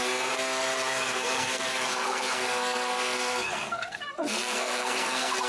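A power tool running steadily, a high whir over a steady hum. It stops about three and a half seconds in and starts again a moment later.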